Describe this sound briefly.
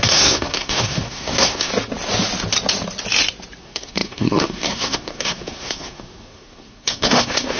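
Utility-knife blade slitting packing tape on a cardboard shipping box, with scraping, tapping and rustling of cardboard as the box is turned and its flaps opened. The sharp clicks and scrapes come in spells.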